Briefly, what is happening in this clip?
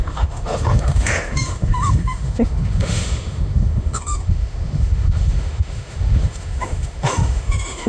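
Rubber squeaky dog toy squeaking as a puppy chews it: runs of short, falling squeaks in quick succession, several bursts over the stretch, with a few rustling chews in between.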